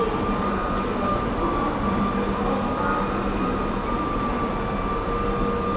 Japonia, Chiba-ken, Narita-shi, 成田国際空港 Terminal - floor polishing
cleaning crew is washing and polishing the floor in the terminal. (roland r-07)
6 October 2018, 23:15